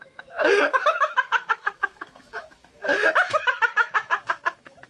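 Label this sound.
laughter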